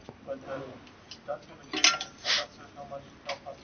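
Small metal clicks and clinks of steel bolts, washers and an Allen key being handled while the bolts are backed out of a bike's head-tube bracket, with a brighter clatter about two seconds in.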